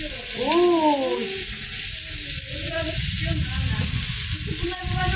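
Chicken pieces sizzling steadily on a hot saç, a domed steel griddle, as they grill.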